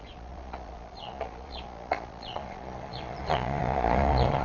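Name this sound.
bird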